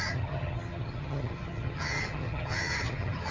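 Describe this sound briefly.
A bird calling repeatedly.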